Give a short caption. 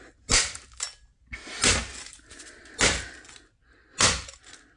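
Ice breaker stabbing down again and again into an LG Nexus smartphone, breaking its glass and casing.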